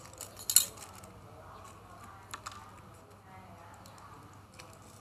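A few short, sharp clicks and taps from a thin clear plastic tray and a folded paper seed packet handled by fingers. A cluster comes in the first second, the loudest just before a second in, then two more about two and a half seconds in and a single faint one near the end.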